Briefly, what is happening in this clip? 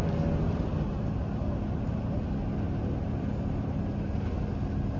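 Moving city bus heard from inside the passenger cabin: steady low engine and road rumble.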